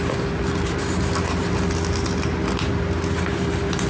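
Paper sticker sheet handled and stickers peeled off by hand: soft paper rustling with several sharp crinkling ticks.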